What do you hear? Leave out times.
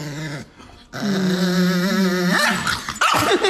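Chihuahua growling in long held snarls as it is kissed.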